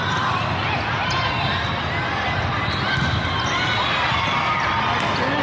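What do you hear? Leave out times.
Crowded volleyball tournament hall: many overlapping voices of players and spectators.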